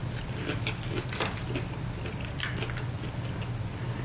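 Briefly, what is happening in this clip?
A person biting into and chewing a Big Mac taco, a seared tortilla with beef and shredded lettuce: faint, scattered crunches and mouth clicks. A steady low hum runs underneath.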